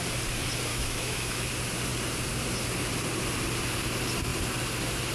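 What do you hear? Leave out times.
Steady rain falling, a continuous even hiss, with a low steady hum underneath and a few faint ticks.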